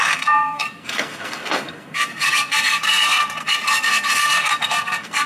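Sandpaper scrubbed rapidly back and forth by hand on a cast-iron brake drum, cleaning its surface before it is machined on the brake lathe, with a steady metallic ring from the drum under the strokes. A few knocks as the drum is handled come first; the steady rubbing starts about one and a half seconds in.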